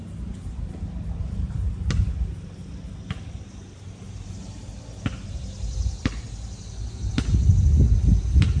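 Basketball bouncing on an outdoor concrete court at a distance, a sharp slap about once a second. Under it runs a low rumble of wind on the microphone that swells near the end.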